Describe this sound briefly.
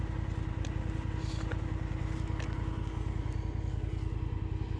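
Side-by-side UTV engine running steadily at an even speed, with no revving, and a few light knocks over it.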